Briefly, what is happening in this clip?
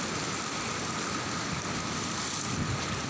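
Brown floodwater rushing across a submerged road and spilling over its edge: a loud, steady rush of flowing water.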